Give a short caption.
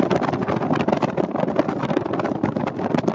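Freight train of empty intermodal well cars rolling past: a steady rumble of steel wheels on rails with fine clicking and rattling.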